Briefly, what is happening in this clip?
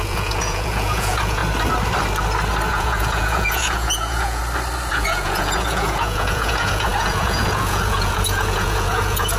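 Heavy diesel earthmoving machinery, a bulldozer and dump trucks, running steadily with a deep rumble.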